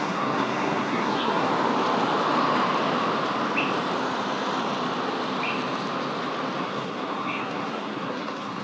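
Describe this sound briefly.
Traffic on a wet city road: a steady hiss of passing vehicles.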